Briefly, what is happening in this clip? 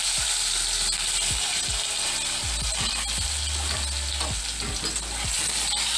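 Whole peeled pointed gourds sizzling as they fry in hot mustard oil in a kadai.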